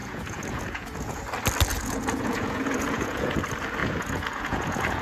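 Bicycle tyres rolling fast over a damp dirt-and-gravel road, a steady crunching and rattling with wind on the microphone. A single sharp knock just under two seconds in.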